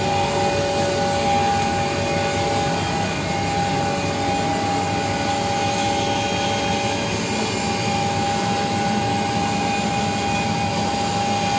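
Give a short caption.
Steady whirring of cooling blowers and auxiliary electric machinery in an electric locomotive's machine room, with a steady whine over the noise.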